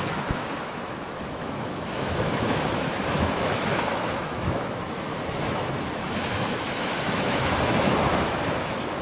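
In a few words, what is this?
sea waves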